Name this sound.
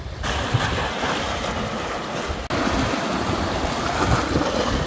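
ocean waves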